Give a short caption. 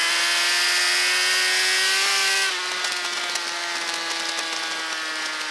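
Motorcycle engine driven hard on track.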